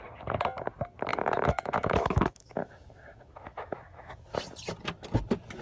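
Rustling, scraping and clicking of things being handled inside a car cabin, densest in the first two and a half seconds, with scattered clicks after that and a heavier thump near the end.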